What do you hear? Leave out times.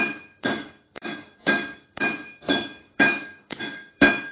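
Hand hammer striking a handled top tool set on red-hot leaf-spring steel over an anvil, forging a shoulder.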